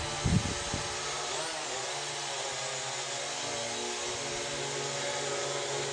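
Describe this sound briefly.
ProMark VR quadcopter drone's motors and propellers running with a loud buzz, the pitch wavering up and down as the control sticks are worked.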